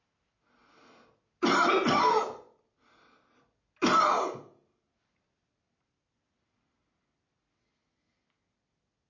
Sound effects > Human sounds and actions
Wheezy cough recorded with a Zoom H5studio.
cold, Zoom-H5s